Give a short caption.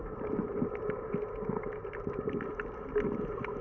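Underwater ambience picked up by a camera in its waterproof housing: a steady motor drone carried through the water, with many scattered small crackling clicks.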